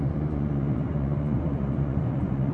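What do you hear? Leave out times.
Steady cabin noise of a jet airliner in flight, the low rumble of the engines and rushing air heard from a window seat.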